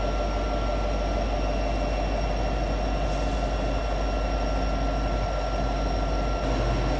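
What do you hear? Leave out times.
EMD SD70ACE diesel-electric locomotive standing at high idle, its 16-cylinder two-stroke EMD 710 engine running steadily with a constant hum.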